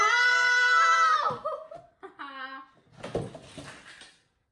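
A girl's long, high-pitched shout of "no", held for about a second and a half, then a shorter cry and a breathy burst of noise before it goes quiet.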